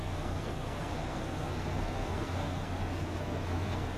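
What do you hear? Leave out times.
Sportfishing boat's engines running under way, a steady low drone, with the rush of its wake and wind noise over it.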